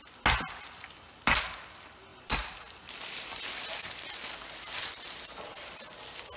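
Three sharp wooden knocks about a second apart. After them comes a steady crackling rustle of dry twigs and brush as a long pole is carried through the undergrowth.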